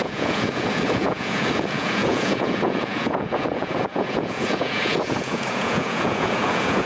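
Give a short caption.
Passenger train hauled by an electric locomotive pulling out of a station, heard from an open coach window: rolling train noise with wind buffeting the microphone.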